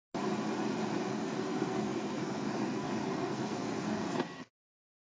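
Furnace draft inducer motor running steadily, a continuous whirring hum, starting abruptly about half a second in and cutting off abruptly about a second before the end.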